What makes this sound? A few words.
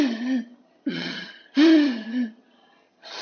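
person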